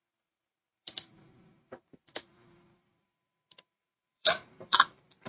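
A few short, sharp clicks after about a second of total silence, scattered at first, then closer together and louder near the end.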